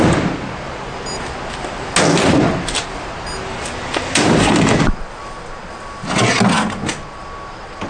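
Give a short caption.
Sledgehammer blows against a Reach 2S biometric gun safe screwed to a wooden cabinet: a series of heavy knocks and thuds with a short ringing after each.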